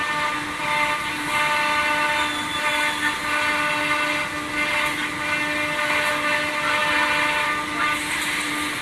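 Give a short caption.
CNC router with a 9.6 kW air-cooled HSD spindle routing contours in a particleboard panel: a loud, steady spindle whine with cutting noise.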